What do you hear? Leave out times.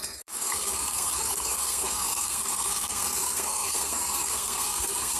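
Water pouring in a steady stream from a plastic oil can's spout and splashing into a carton below, a homemade fountain running.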